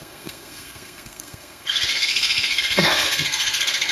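Young green-cheeked conures break into sudden, loud, harsh squawking about two seconds in: the squabbling of birds bunched together competing for attention. Before that there are only faint soft rustles.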